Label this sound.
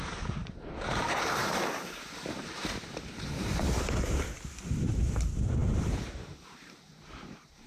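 skis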